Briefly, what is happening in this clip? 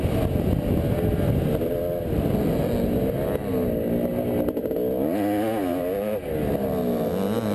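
Vintage motocross motorcycle engine under race throttle, its pitch climbing and dropping again and again as the rider works through the gears and corners. Heard muffled from a helmet-mounted camera.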